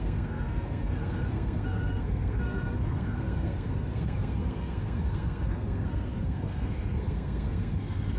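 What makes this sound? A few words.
reversing alarm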